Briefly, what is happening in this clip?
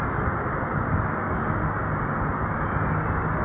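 Steady cabin noise inside a Bangkok MRT Yellow Line monorail car (Alstom Innovia Monorail 300): an even rumble and hiss with a faint hum running through it.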